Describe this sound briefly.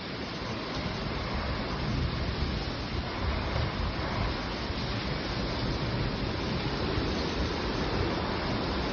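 Heavy rain pouring down in strong, gusty wind: a steady rushing hiss.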